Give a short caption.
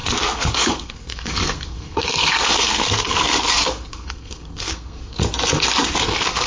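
Crinkling and tearing of a Topps baseball card retail box and its foil-wrapped packs as the box is opened and the packs are pulled out and stacked, with many small clicks and taps.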